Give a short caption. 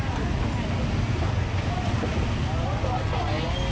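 Busy open-air market ambience: voices of people talking in the background over a steady low rumble, with scattered small clicks and knocks.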